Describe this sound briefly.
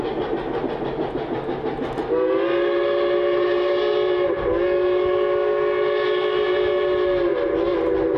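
Narrow-gauge train running along the rails with a steady noise.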